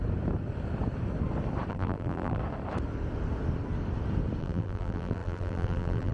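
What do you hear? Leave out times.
Wind buffeting the microphone of a moving motorcycle, mixed with the motorcycle's running and road noise: a loud, steady low rumble.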